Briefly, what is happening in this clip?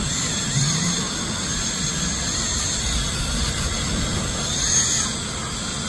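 Handheld rotary tool running at high speed with a small polishing wheel against a copper-plated pendant: a steady high whine whose pitch shifts several times as the wheel works the metal.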